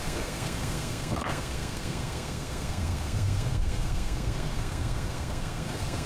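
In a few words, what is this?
background noise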